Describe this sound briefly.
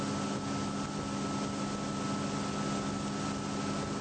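Tow boat's engine running steadily at skiing speed, heard from on board.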